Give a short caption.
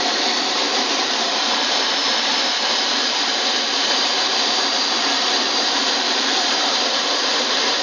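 Small model jet turbine engine running steadily with a high whine over a broad rush.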